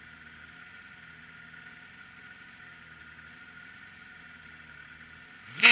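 A racing motorcycle passes close at speed about five and a half seconds in, loud and brief, its engine note dropping sharply in pitch as it goes by. Before that there is only a faint steady hum.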